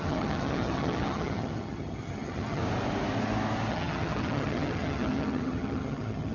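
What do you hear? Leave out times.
1974 Chevrolet C30's V8 engine running at raised revs, rising and falling in pitch several times, while Berryman fuel-system cleaner is fed down the carburetor. It is running again after sitting for about five years. Wind gusts on the microphone come and go.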